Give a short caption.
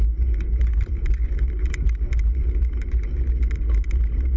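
Cyclocross bike riding over rough grass and dirt, heard through a camera mounted on the handlebars: a loud, steady low rumble of wind and vibration.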